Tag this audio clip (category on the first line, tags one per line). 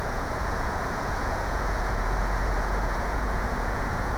Soundscapes > Nature
alice-holt-forest
meadow
phenological-recording
natural-soundscape
nature
raspberry-pi
soundscape
field-recording